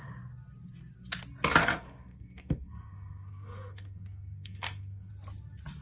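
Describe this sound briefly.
Fingers and nails picking and scratching at a sticker seal on a small cardboard card box.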